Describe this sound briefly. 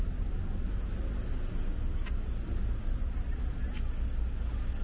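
Steady low rumble of street traffic, with cars running nearby and a few faint clicks.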